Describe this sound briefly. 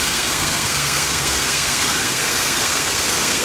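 Park fountain with several vertical water jets falling back into its pool: a steady rush and splash of water.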